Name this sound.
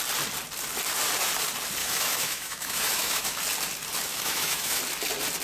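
bubble wrap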